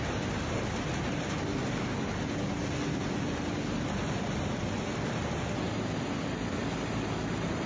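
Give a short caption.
Steady, dense rushing rattle of match-splint processing machinery, unchanging throughout, with a faint low hum underneath.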